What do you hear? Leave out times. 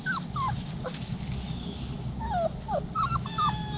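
Standard Schnauzer puppies whimpering and yipping in many short, high-pitched calls.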